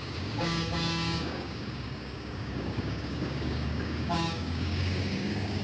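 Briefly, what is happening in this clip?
Heavy trucks' engines running with a steady low rumble as they work round a hairpin bend.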